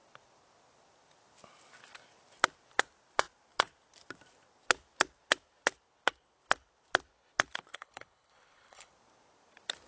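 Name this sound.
batoning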